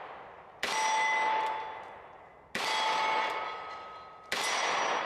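Taurus 692 Tracker revolver firing .38 Special rounds single action, three shots about two seconds apart, each echoing away. The second and third shots leave a short metallic ring.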